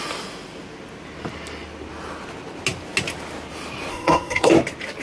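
Scattered light clicks of handling, then a few sharper knocks near the end: hands moving among the hoses and fittings of a stopped engine, or the phone being handled close to its microphone.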